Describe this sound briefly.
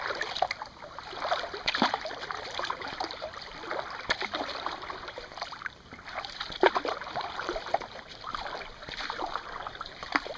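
Kayak paddle strokes.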